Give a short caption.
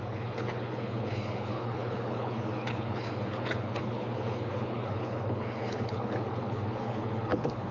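Push clips and bolts being fitted to a plastic radiator fan shroud: scattered clicks and knocks over a steady low hum.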